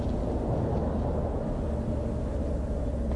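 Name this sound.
choir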